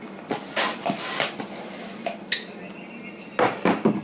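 Hand balloon pump pushing air into a long pink twisting balloon: a few loud rushes of air from about half a second to two seconds in. Several sharp clicks and knocks follow near the end as the pump and balloon are handled.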